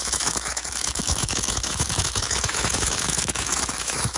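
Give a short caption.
Close-miked ASMR handling of a small white cup.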